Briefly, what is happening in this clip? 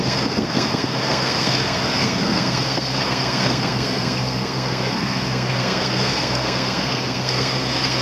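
Rigid inflatable boat under way, its engine running at a steady drone, with water rushing and splashing along the hull and wind buffeting the microphone.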